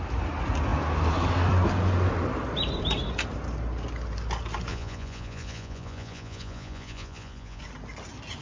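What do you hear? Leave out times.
A motor vehicle driving past.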